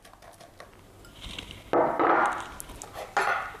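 Small ceramic bowls and a metal spoon being handled on a table. There are two sudden clatters, about two seconds in and again about a second and a half later.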